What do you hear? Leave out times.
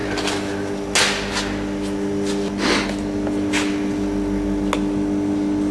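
A steady low hum held on a few fixed pitches.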